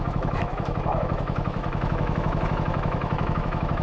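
Small motorcycle engine idling, a steady, even low putter.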